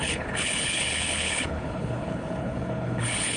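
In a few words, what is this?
vape tank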